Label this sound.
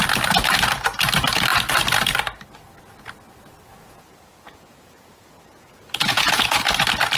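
computer keyboard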